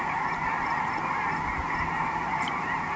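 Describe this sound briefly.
A huge flock of snow geese calling all at once: a dense, steady din of countless overlapping honks.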